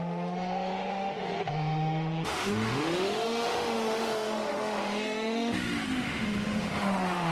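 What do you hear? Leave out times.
Rally cars driven flat out past the roadside, one after another. Each engine revs hard and drops back through gear changes and lifts, and the first car's engine note falls steeply as it goes by.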